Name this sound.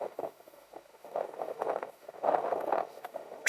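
seedling pulling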